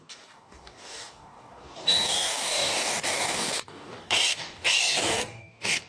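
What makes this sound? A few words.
cordless drill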